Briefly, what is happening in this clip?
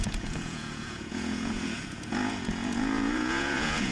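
Motocross dirt bike engine under hard riding, revving up and falling back again and again as the throttle is opened and closed through the corners and straights. Occasional sharp clicks and knocks sound over the engine.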